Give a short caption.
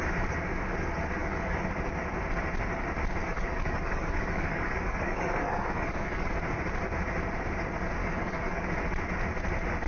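Steady engine and road noise inside a Scania truck cab cruising at about 77 km/h, the engine holding around 1200 rpm.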